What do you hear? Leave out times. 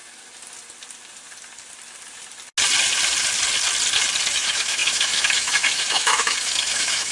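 Wontons deep-frying in hot oil in a saucepan.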